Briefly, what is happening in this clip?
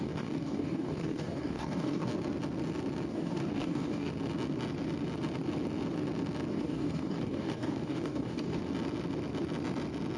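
Steady cabin rumble of a jet airliner taxiing on the ground, its engines running evenly with no rise in thrust.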